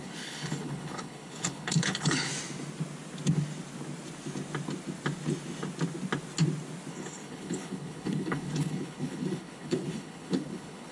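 A screwdriver tightening the clamps on the fuel feed and return lines at the fuel pump's top plate: scattered light metallic clicks and ticks, with a louder burst of rattling about one and a half seconds in.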